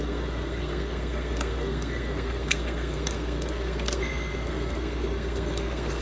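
Scattered faint clicks and small cracks of crawfish shells being peeled apart by hand, over a steady low hum.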